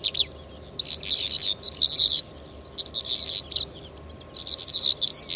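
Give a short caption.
A lark singing, the bird known to Arab hunters as mutawwaq or zar'i al-walwal.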